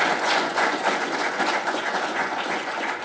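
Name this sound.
applause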